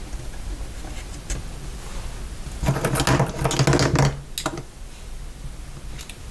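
Light handling noise of small wooden model parts: scattered faint clicks and taps as a wooden window-frame piece is held and fitted against a wooden model hull, with a louder run of clicks, knocks and rustling about two and a half to four seconds in.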